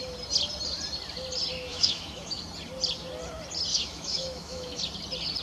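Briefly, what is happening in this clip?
Small birds chirping and trilling continuously.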